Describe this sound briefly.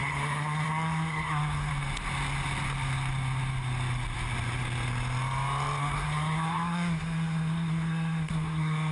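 Motorcycle engine running at track speed.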